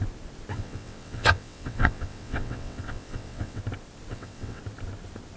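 Fat bike rattling and clicking while ridden over snow: irregular light ticks and soft knocks several times a second, with two sharper clicks about a second and a half and one and a half seconds in.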